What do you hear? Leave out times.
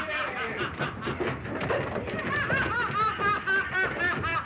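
A man laughing madly in quick, unbroken repeated bursts, from an old 1930s film soundtrack.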